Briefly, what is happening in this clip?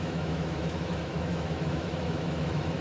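A steady low motor hum, such as a fan or appliance motor running.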